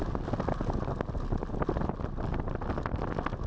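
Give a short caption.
Small scooter riding steadily under way: its engine runs beneath wind rushing over the microphone.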